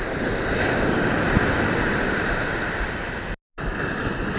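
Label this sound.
ocean surf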